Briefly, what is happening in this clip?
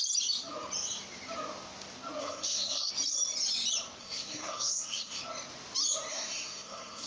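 A chorus of aviary birds, parrots among them, chirping and squawking without pause: many short high chirps overlap, with lower calls repeating underneath.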